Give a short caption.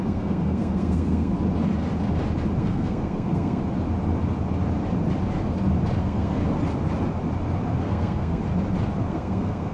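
Tram running along its track with a steady rolling rumble.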